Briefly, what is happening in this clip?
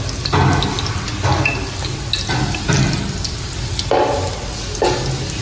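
Whole spice seeds sizzling in hot oil in an aluminium pressure cooker.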